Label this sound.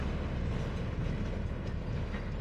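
fire truck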